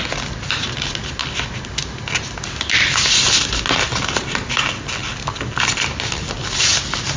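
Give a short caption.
A sheet of paper being folded and creased by hand: faint, intermittent rustling and crinkling as the corners are folded in and pressed flat.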